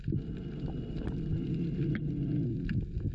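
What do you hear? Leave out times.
Underwater sound through a camera housing while swimming over a coral reef.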